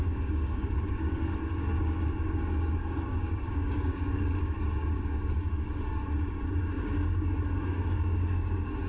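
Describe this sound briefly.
ATV engine running steadily at cruising speed, a constant low drone heard close up from the handlebars.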